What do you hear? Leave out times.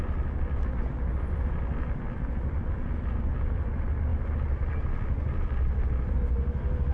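Electric scooter riding over paving: a steady low rumble from the wheels and wind, with a steady motor whine that wavers slightly in pitch as the speed changes.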